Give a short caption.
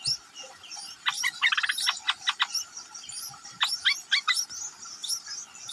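Nestling songbirds begging.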